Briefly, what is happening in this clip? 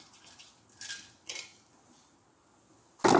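Hand tools and small metal parts being handled during assembly work: scattered light clicks and rattles.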